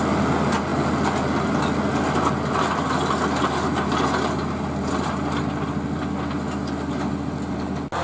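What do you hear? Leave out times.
Zetor Crystal 12145's six-cylinder diesel engine running steadily under load, pulling a cultivator through the soil.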